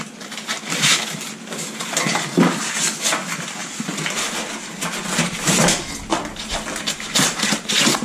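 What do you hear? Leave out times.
Metal frame pieces of a Summit Viper SD climbing tree stand clanking and rattling against each other as they are handled and fitted together: irregular knocks.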